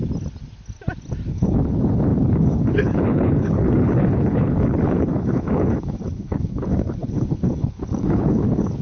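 Steady low rushing noise like wind buffeting the microphone, with a faint high-pitched pulse repeating about three times a second.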